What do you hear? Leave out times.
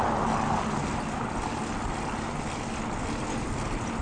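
Steady wind and road noise from a bicycle ride, picked up on a clip-on lapel mic.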